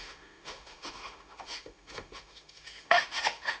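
Thin bamboo boards and dividers of a tray holder clicking and scraping against each other as they are slotted together by hand, with a louder run of clicks about three seconds in.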